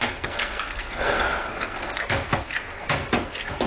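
Eggs being cracked on the rim of a wok: a quick run of sharp taps and shell cracks, with a short hiss a little after a second in.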